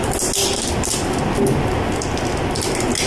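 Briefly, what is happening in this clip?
Adhesive tape being torn from a roll and small pieces of tape and plastic handled in the fingers: scattered faint rips, crinkles and clicks.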